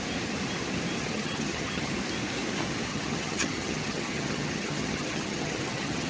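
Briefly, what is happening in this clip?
Steady rush of stream water.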